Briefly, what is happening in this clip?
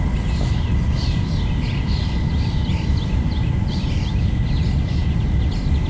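Outdoor field ambience: wind rumbling on the microphone, with many short bird chirps and a steady thin high tone running underneath.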